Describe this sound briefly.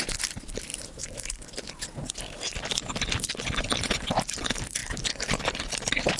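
Close-miked eating.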